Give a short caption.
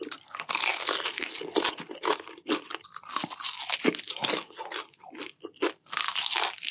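Crispy breaded fried chicken being bitten and chewed: dense crackling crunches of the fried crust.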